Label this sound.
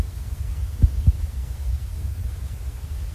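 calculator keys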